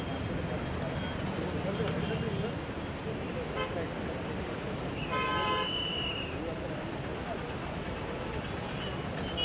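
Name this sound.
vehicle horn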